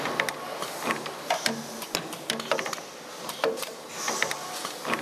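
Simco CNC-620RWE spring forming machine running, coiling wire and bending the hooks of tension springs: a quick, irregular run of sharp metallic clicks and clacks from the tooling, with a brief hiss about four seconds in.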